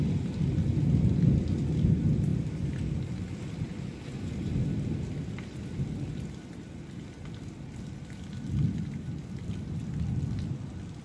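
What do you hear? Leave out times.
Steady rain.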